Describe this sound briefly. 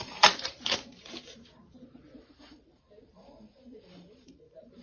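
Sticky lint roller rolled over a rabbit's fur in repeated passes, each a sticky crackling rasp.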